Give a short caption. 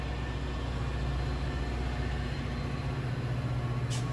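Metra commuter train's diesel locomotive running at close range, a loud steady engine drone with a deep hum.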